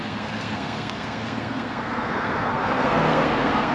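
Road traffic: a vehicle passing on the street, a rush of engine and tyre noise that swells to its loudest about three seconds in.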